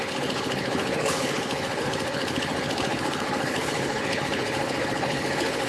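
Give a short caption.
Industrial single-head embroidery machine with a cording device running, stitching down gold cord with a fast, steady rhythm of needle strokes.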